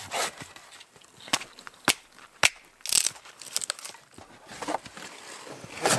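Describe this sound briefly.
A few last strokes of a hand saw cutting through a birch log.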